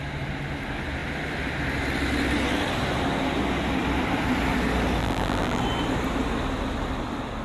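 A road vehicle driving past on the street, its engine and tyre noise growing louder to a peak about halfway through and then fading away.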